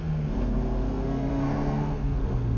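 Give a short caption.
SEAT 1430's four-cylinder engine heard from inside the car.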